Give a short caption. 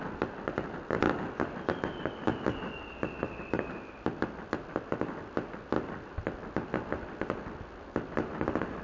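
Fireworks display.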